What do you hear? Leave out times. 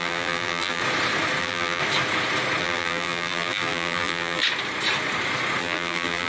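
Lobster boat's engine running steadily, with scattered sharp clicks and knocks from gear being handled on deck.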